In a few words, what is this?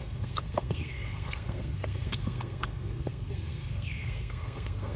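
bird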